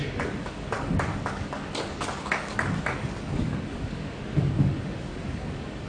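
Brief, sparse clapping from a small audience: a dozen or so scattered claps over about three seconds. Two low bumps follow near the end.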